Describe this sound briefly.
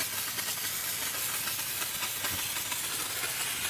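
Steam jetting from the nozzle of a car steam-wash machine: a loud, steady hiss that goes on without a break.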